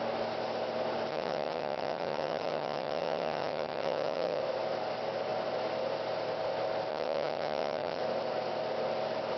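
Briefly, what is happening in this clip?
Bank of froth flotation cells running: the impeller drives give a steady hum over an even hiss, with no change in level.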